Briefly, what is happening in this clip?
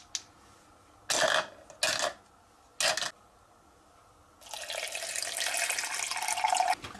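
Dried scallops dropped one by one into a plastic tub with small clicks.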